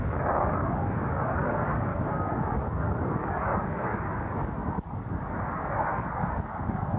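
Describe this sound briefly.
F-16 fighter jet's engine in display flight, heard as a steady, continuous rumble with a hiss on top.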